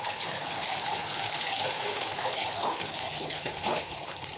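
Food sizzling and crackling in a hot pan on the stove, a steady frying hiss full of small pops. Two sharper knocks sound about three and four seconds in.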